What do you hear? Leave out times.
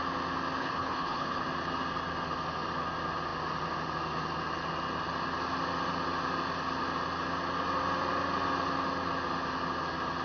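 Aerocruiser SA-1100 hovercraft running steadily under way, its engine and fan giving a continuous drone with a few held tones over a rushing noise.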